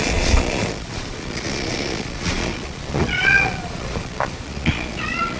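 A house cat meowing twice, faintly, from outside the room as it asks to be let in. Each meow is short and bends up and then down in pitch.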